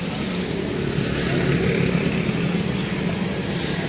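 Steady street traffic noise with a motor vehicle engine running, a little louder around two seconds in.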